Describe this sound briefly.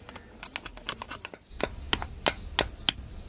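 A large knife blade chopping into a dry Lapsi (Choerospondias axillaris) wood spoon blank held against a log stump.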